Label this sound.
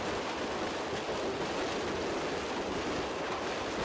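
fireworks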